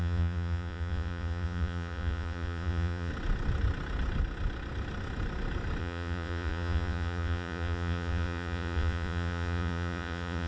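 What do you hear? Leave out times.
Kubota M6040SU tractor's diesel engine running under load while the tractor is bogged in deep mud.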